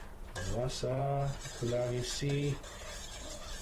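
A metal utensil stirring yeast, sugar and warm water in a stainless steel bowl, scraping against the metal. A man's voice sounds a few wordless notes in the first half, then only the stirring remains, quieter.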